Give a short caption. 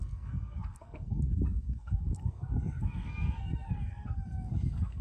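White-crested Dutch chickens clucking.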